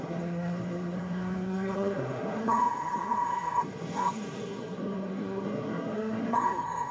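A car engine running under acceleration, its pitch rising in stretches. A two-note horn blows three times over it: a long blast about two and a half seconds in, a short toot, then another long blast near the end, sounded while overtaking a bus.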